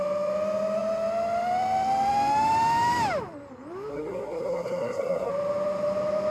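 FPV racing quadcopter's brushless motors and propellers whining. The pitch climbs steadily, then drops sharply and the sound dips about three and a half seconds in as the throttle is cut. It then rises back to a steady whine as the throttle comes back in.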